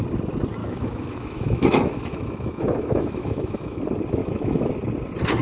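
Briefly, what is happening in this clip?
JCB 3DX backhoe loader's diesel engine running and revving up and down under hydraulic load as the backhoe works.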